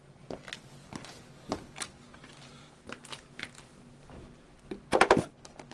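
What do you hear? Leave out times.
Danner Mountain Light hiking boots stomping on and crushing a paper drinking cup and a plastic drinking cup on a tile floor.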